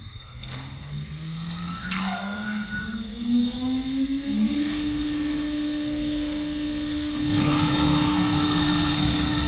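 The spindle of a metal-cutting CNC router spins up, its whine rising steadily in pitch for about five seconds and then holding at a steady speed. About seven and a half seconds in, a higher multi-tone whine from the axis drive motors joins it for about two and a half seconds as the head travels over to the workpiece.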